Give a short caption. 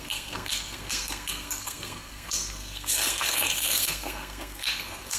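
Close-up eating sounds: sea snail meat being sucked, bitten and chewed from the shell, with many sharp, irregular wet smacks and clicks.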